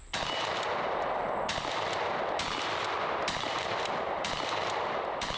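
Tokarev USA TX3 12-gauge pump-action shotgun firing 00 buckshot in rapid fire, six shots about a second apart, pumped between each shot.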